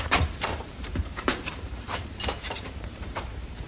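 A scatter of light, irregular knocks and clatter as people sit down at a table: wooden stools and chairs set on a wooden floor, and spoons against soup plates.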